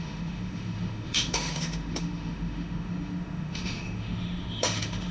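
A metal ladle scooping boiled meatballs and clinking against the cookware: a quick cluster of sharp clicks about one and a half seconds in and another sharp click near the end, over a steady low hum.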